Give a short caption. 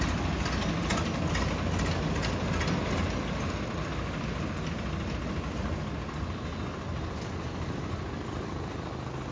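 Tractor diesel engine idling steadily.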